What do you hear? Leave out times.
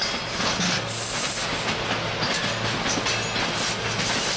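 SEPTA Silverliner V electric commuter train running past, wheels rumbling and clicking over the rails with a steady low hum.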